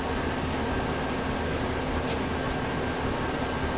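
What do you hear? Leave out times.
Steady machine hum with a constant high whine and even whirring hiss.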